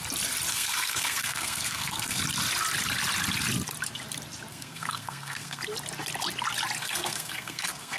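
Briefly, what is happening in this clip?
Water sloshing and splashing in a pot as a whole fish is washed by hand, with dripping and small handling clicks.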